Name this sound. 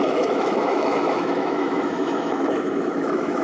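ship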